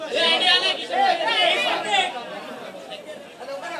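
Chatter of several men's voices talking close by, loudest in the first two seconds and then dropping off.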